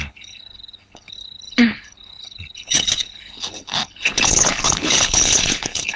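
Crickets chirping in a fast pulsing trill. From about two and a half seconds in, a louder burst of rustling and clattering movement takes over.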